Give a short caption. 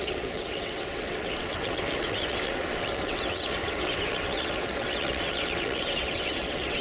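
Many small birds chirping and twittering in quick, overlapping short notes, over a steady low background rumble.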